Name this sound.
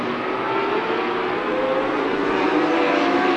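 motorcycle engine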